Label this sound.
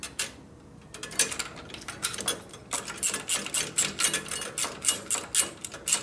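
ratchet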